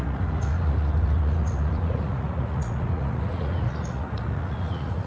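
Outdoor ambience: a steady low rumble, with short high chirps from a small bird about once a second.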